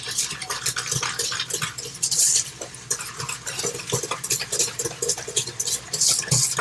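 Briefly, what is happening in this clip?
A utensil stirring applesauce and sugar in a metal mixing bowl, scraping and clinking against the sides as the brown sugar is broken up. The clinks are irregular, with a few louder scrapes along the way.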